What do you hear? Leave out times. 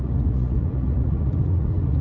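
A car driving steadily on an asphalt country road: a continuous low rumble of tyres and engine.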